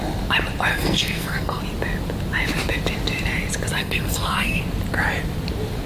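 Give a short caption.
A man and a woman whispering to each other in short, quick exchanges.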